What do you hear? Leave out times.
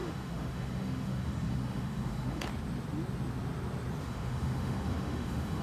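Outdoor park ambience.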